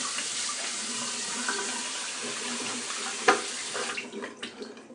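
Bathroom sink tap running steadily, with one sharp knock about three and a half seconds in; the water is shut off a moment later, leaving a few small drips and clicks.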